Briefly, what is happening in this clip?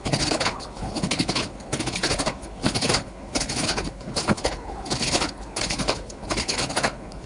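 Claw hammer knocking along a long steel piano hinge on a plywood bed-box lid as the hinge is fixed in place.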